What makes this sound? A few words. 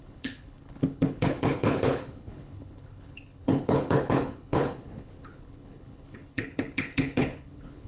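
hammer and punch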